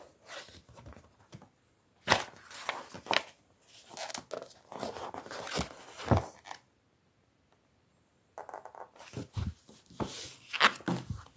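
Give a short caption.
Paper pages of a softcover book rustling and flapping as they are turned and the book is handled, in three bursts of crisp rustles with short pauses between.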